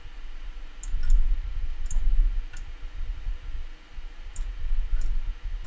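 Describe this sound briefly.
Computer mouse buttons clicking irregularly, a dozen or so light clicks, over a low steady rumble.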